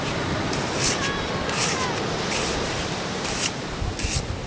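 Plastic toy shovel scraping sand off a packed sand castle, about five short scrapes roughly a second apart, over a steady wash of surf.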